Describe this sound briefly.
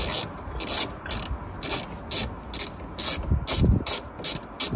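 Hand ratchet clicking in runs of quick strokes as it turns the wing-mirror mounting bolt inside a car door, with a few dull knocks from handling the tool against the door.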